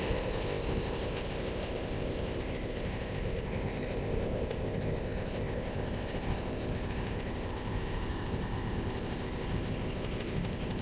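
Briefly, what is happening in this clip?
Small stationary petrol engine running steadily, driving a sugar cane roller press, with a constant mechanical din.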